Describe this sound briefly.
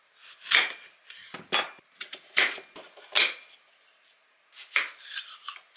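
A knife cutting a crisp apple into wedges on a wooden cutting board.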